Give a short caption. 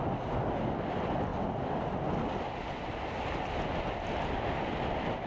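Steady wind rush on the microphone mixed with a mountain bike's tyres and frame rattling over a loose, rocky trail at downhill speed.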